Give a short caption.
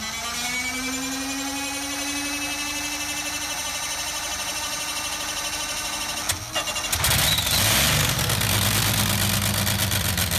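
A modified competition pulling tractor's engine being started for a warm-up: a starter whine rises in pitch and levels off.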